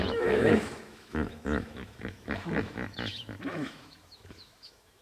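A series of deep animal calls, loudest at the start and dying away over about four seconds, with a few thin high chirps near the middle.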